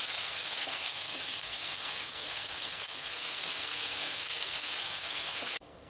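Battered chicken pieces deep-frying in hot oil: a loud, steady sizzle that cuts off abruptly about six seconds in, leaving only faint room tone.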